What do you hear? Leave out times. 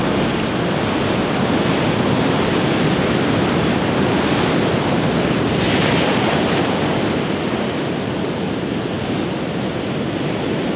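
Heavy ocean surf breaking and washing up a sandy beach in a steady, continuous wash, with wind on the microphone.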